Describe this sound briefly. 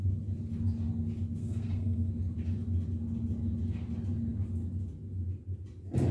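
1984 Tepper passenger-goods lift car travelling: a steady low hum from the running drive.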